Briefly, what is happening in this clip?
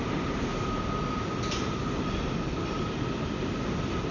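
New York City subway car running through the tunnel, heard from inside the car.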